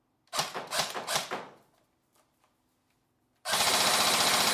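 Tokyo Marui FA-MAS 5.56-F1 electric airsoft gun (AEG) firing. First comes a quick string of four or five shots in its first two seconds. Then, near the end, a sustained rapid-fire full-auto burst of over a second.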